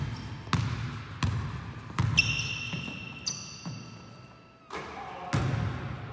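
Basketball dribbled on a hardwood sports-hall floor, with a bounce about every 0.7 s. About two and a half seconds in there is a long, high sneaker squeak on the court, and then a few more bounces near the end.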